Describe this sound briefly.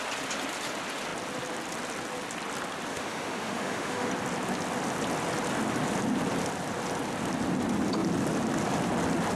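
Heavy rain pouring down steadily and splashing on pavement and car roofs.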